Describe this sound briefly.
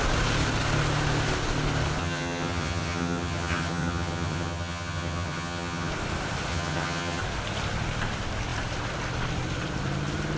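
Road traffic: vehicle engines running and passing over a steady rushing noise.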